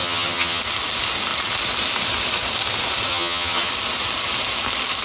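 Chicken tikka skewers sizzling in oil in a wide frying pan: a steady hiss with a few faint crackles. The meat's released water has cooked off, so the chicken is now frying in the oil.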